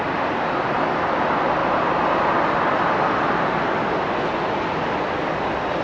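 Twin General Electric CF6-80E1 turbofans of an Airbus A330-300 at takeoff thrust, a steady jet roar as the airliner climbs out, swelling slightly to its loudest about two seconds in.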